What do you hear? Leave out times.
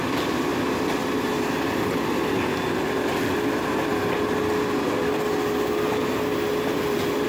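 JCB 4DX backhoe loader's diesel engine running steadily while the backhoe arm works, with a steady whine holding one pitch over the engine noise.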